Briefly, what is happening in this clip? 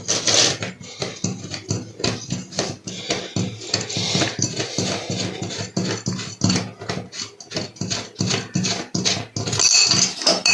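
Pliers and fingers turning the central screw of a stainless-steel kitchen sink strainer loose: a run of metal clicks and scrapes against the steel drain.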